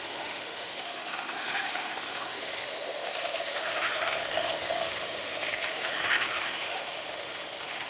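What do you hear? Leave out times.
HO-scale model train running along the track, a steady, dense metallic clatter and rattle of its wheels on the rails.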